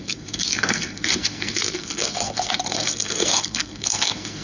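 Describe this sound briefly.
Hands handling small plastic slime-supply containers: scattered clicks, taps and short crackly rustles.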